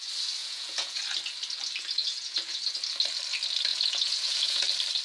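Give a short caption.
Batter-coated chicken wings deep-frying in hot ghee in a kadhai. A few light ticks.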